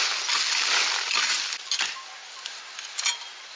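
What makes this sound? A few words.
knocking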